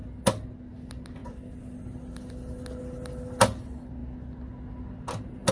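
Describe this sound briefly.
Akai GX-210D reel-to-reel tape deck transport running: a steady motor hum with tape hiss while the reels wind at speed, broken by a series of sharp mechanical clicks and clunks from the function lever and transport engaging.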